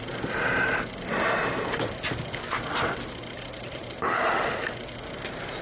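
Light footsteps and knocks on wooden porch boards, with soft breathy sniffs close to the microphone; the loudest, a sharp sniff, comes about four seconds in.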